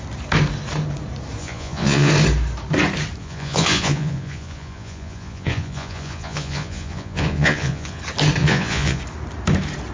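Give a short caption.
Hands kneading, pressing and stretching slime on a tabletop.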